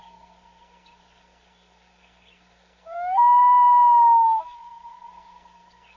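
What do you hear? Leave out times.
Common loon wailing.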